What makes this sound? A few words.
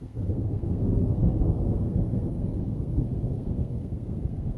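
thunderstorm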